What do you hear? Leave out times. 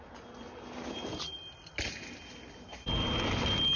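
Mountain bike riding over a dirt trail: tyre and wind noise, with a high ringing tone that comes and goes.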